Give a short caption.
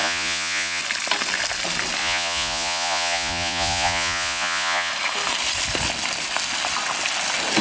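Duck meat sizzling as it fries in a hot kazan over a wood fire while it is turned with a wooden spatula: a steady high hiss with scattered small crackles from the burning firewood.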